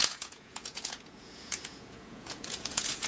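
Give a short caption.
Foil trading-card pack wrapper crinkling as it is handled, in crackly bursts.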